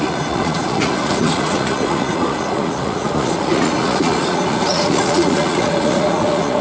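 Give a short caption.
Passenger coaches of a departing train rolling past and gathering speed, their wheels clicking over rail joints and getting steadily louder.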